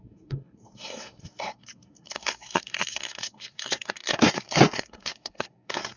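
Foil wrapper of a 2014-15 Donruss basketball card pack crinkling and tearing in the hands, a dense run of sharp crackles.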